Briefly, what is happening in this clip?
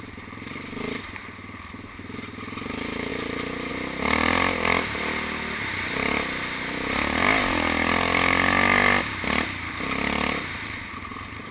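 Yamaha Raptor 660R quad's single-cylinder four-stroke engine under way, its pitch rising and falling as the throttle is worked on and off, with scattered knocks and rattles.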